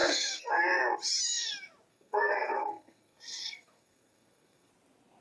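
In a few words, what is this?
kitten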